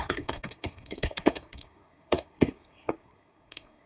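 Typing on a computer keyboard: a quick run of keystrokes for about the first two seconds, then a few separate clicks.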